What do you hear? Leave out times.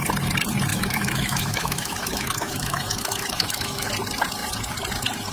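Water splashing and trickling steadily as a wheel of plastic cups churns through a tub of water.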